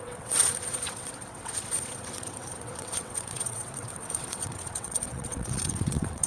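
Light metallic jingling and clicking from a small dog's harness tag and leash clip as the dog walks on a leash. Low thumps and rustling from the walk grow louder over the last couple of seconds.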